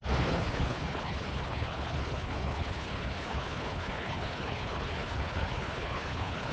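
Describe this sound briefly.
Steady rush of running water, an even hiss with no pitch.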